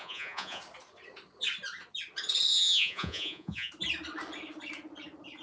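A pet bird gives one loud, high chirp about two and a half seconds in, among short scratching and rustling sounds, with a faint steady hum underneath in the second half.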